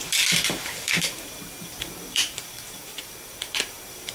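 A few sharp, scattered clicks and light rustles of small objects being handled on a tabletop.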